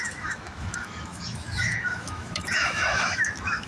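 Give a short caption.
Wild birds chirping and calling over and over, the short calls coming thick and fast, over a low rumble.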